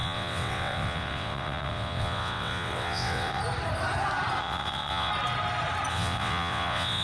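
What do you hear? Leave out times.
Busy indoor volleyball gym: volleyballs being hit and bouncing on a hardwood floor in a steady scatter of sharp knocks, with short high-pitched squeaks dotted throughout and background voices of players and spectators, all in the echo of a large hall.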